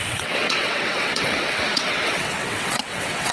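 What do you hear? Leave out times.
Irregular clinks and taps of a knife and snail shells against a metal tin as giant African land snails are cracked and cleaned by hand.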